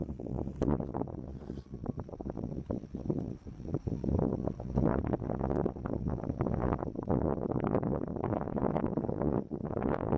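Wind buffeting the microphone in irregular, rumbling gusts.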